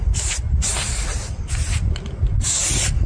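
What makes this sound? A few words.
spray can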